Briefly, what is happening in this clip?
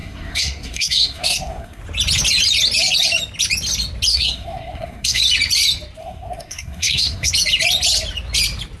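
A colony of lovebirds chirping and chattering: many shrill, rapid calls overlapping in bursts, louder at times.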